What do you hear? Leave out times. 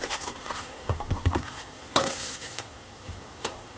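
Hands handling a cardstock gift box and a clear acrylic stamp block on a craft mat: paper rustling and sliding, with scattered light clicks and taps.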